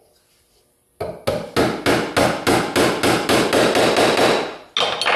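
Small cross-peen hammer tapping a brass wire nail home through a tin sleeve into a wooden tent pole: about fourteen quick, even strikes, roughly four a second, starting a little over a second in. A short ringing knock follows about five seconds in.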